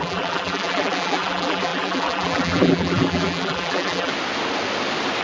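Heavy rain pouring down in a squall-line thunderstorm, a steady loud hiss, with strong wind gusting and buffeting the microphone about two and a half seconds in.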